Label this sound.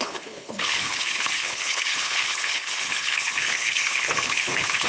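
frying pork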